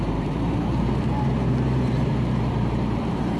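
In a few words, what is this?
fire engine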